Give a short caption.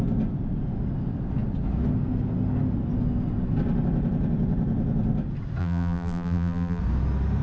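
Semi truck's diesel engine heard from inside the cab, pulling away and accelerating through the gears of its manual transmission.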